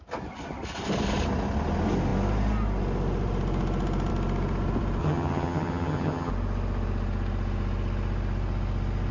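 Atlas Copco XAS185 compressor's Deutz diesel engine being key-started after a short preheat. It catches about half a second in and settles into a steady run.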